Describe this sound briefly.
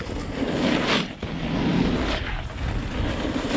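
Snowboard edge carving through groomed snow in linked turns.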